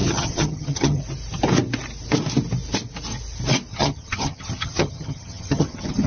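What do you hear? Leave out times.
Irregular plastic clicks, knocks and rubbing as a refrigerator's plastic inner cover panel is handled and fitted back into place, over a steady hiss and low hum.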